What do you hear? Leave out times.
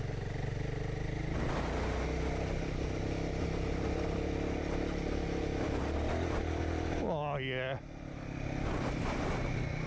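Royal Enfield Guerrilla 450 single-cylinder engine running under way on a rough lane, heard with road and riding noise.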